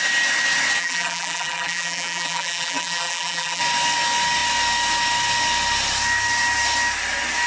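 Old, worn handheld hair dryer running steadily: a rushing stream of air with a steady high whine, swept back and forth over a silk screen frame to dry its coating.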